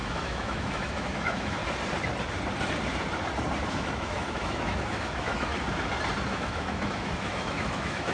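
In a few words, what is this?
train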